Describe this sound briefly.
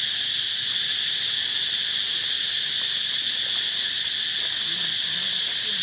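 Steady insect chorus: one unbroken, high-pitched drone that holds an even level throughout.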